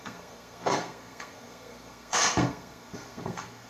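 Ruger Mini 14 rifle being closed up during reassembly: a few light metal clicks, then one sharp snap a little over two seconds in as the action is closed, and a couple of softer clicks after it.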